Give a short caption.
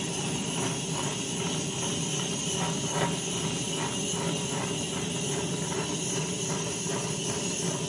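Handheld butane gas torch burning with a steady hiss, its flame passed over wet acrylic pour paint to pop surface bubbles.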